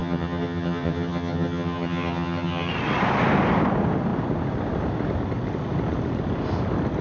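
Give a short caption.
Paramotor engine and propeller running, with wind noise on the microphone.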